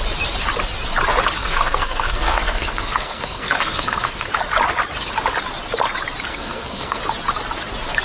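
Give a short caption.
Water splashing in many short, scattered bursts as helmeted terrapins lunge and snatch birds at the water's edge, with the high chirping of a flock of quelea.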